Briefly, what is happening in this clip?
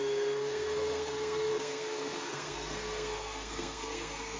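A fan-driven electric tool running steadily: a rushing-air hiss over a constant high hum.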